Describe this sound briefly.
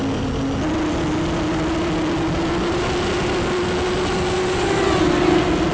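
Racing quadcopter's brushless motors and propellers whining steadily over a rush of air noise.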